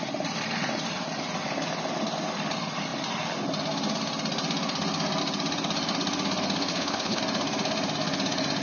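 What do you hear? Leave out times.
Insects trill steadily.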